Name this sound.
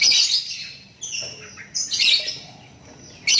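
lovebird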